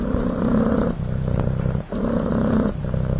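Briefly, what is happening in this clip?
Devon Rex cat purring steadily.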